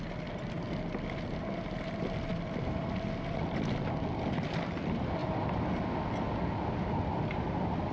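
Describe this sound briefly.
Bicycle riding noise.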